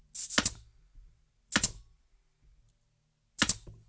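Upholstery staple gun firing staples through fabric into a wall panel: four sharp shots, two in quick succession about half a second in, one just under two seconds in and one near the end.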